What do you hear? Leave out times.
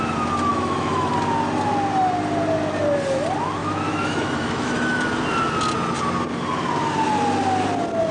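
Fire engine siren heard from inside the cab, wailing: each cycle rises quickly.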